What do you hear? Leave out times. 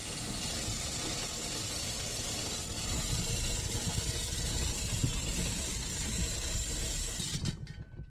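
Manual chain hoist being worked by hand.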